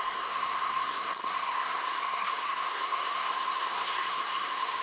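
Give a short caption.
Tamagoyaki cooking sounds: light clicks of chopsticks against a glass bowl and of a spatula against a square metal omelette pan.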